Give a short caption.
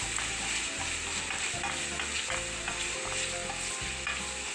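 Chicken pieces sizzling in butter and oil in a stainless steel frying pan, with a steady hiss, while a wooden spatula stirs them and scrapes and taps the pan in frequent short clicks.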